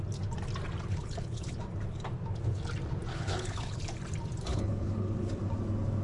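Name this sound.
water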